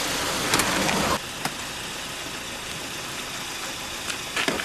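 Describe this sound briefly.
A vehicle engine idling under steady street noise, with scattered sharp clicks and knocks.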